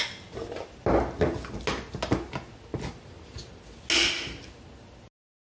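Objects being set down and handled on a wooden counter beside a pour-over coffee setup: a run of light knocks and clicks, with a sharp knock about half a second in and a ringing clink about two-thirds of the way through.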